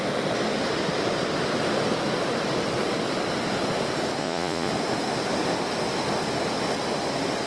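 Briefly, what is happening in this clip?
Mountain stream rushing down a rocky chute in small whitewater rapids: a steady, unbroken rush of water.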